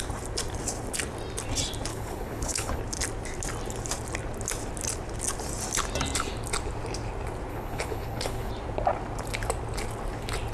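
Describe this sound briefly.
Close-up chewing and lip-smacking of a mouthful of rice with chicken liver and gizzard curry, eaten by hand: a run of soft wet clicks and smacks.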